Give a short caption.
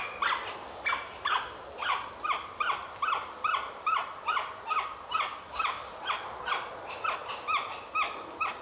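Geoffroy's spider monkeys calling.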